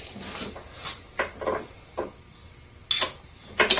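Light clicks and knocks of steel parts being handled and shifted on a press bed while a lathe tumbler gear is repositioned to press out its bushing. A handful of separate taps, with a closer cluster near the end.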